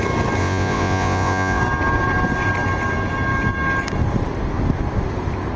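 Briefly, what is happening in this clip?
Tail end of a double-stack intermodal freight train rolling past and away: a steady rumble of steel wheels on rail.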